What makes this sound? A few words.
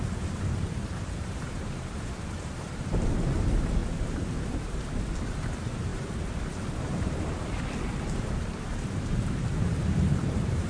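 thunderstorm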